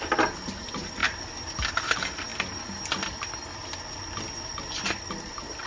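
Tap water running steadily into a stainless steel sink, with scattered snaps and clicks as green banana peel is pried and stripped off by hand.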